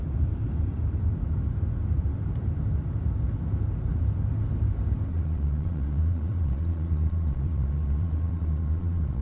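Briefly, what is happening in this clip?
Steady low rumble of engine and airflow noise inside an airliner cabin during descent on approach, with a faint steady whine above it.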